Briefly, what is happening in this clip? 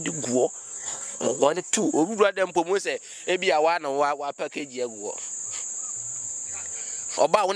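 Crickets chirring in one steady, high-pitched, continuous note under men's voices.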